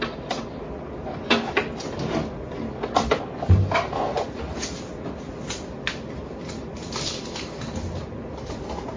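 Scattered light clicks, taps and rustles of plastic being handled as Bambu Lab AMS filament units are shifted and set in place, with a dull thump about three and a half seconds in and a softer one near the end.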